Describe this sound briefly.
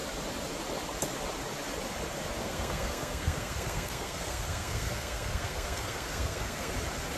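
Steady outdoor rushing noise with low, uneven rumbling from wind buffeting the microphone.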